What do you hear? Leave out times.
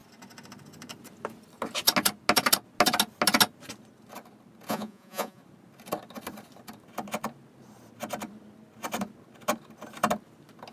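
Chisel paring chamfers on oak edges by hand.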